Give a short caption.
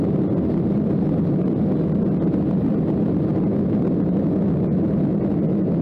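Cabin noise of a Boeing 737-800's turbofan engines at take-off thrust, a loud steady low rumble as the jet rolls down the runway, lifts off and climbs out.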